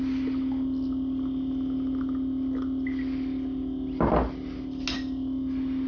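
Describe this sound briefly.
Beaten eggs hitting hot oil in a wok.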